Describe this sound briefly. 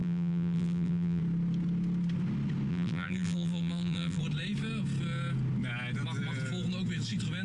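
Volvo C30 T5's turbocharged five-cylinder petrol engine heard from inside the cabin under acceleration.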